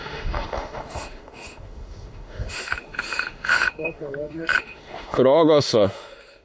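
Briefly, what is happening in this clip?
A spinning reel being cranked, with light clicks and clinks from its handle and gears.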